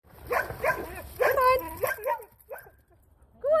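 Dog barking: a quick run of short, high barks for about two seconds, then a brief pause, with more barking near the end.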